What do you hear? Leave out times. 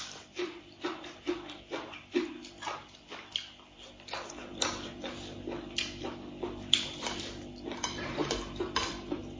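Close-up chewing and lip smacking while eating spicy rice noodle salad with seafood by hand.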